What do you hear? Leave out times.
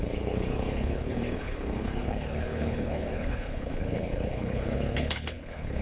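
A small engine running steadily throughout, its pitch wavering slightly.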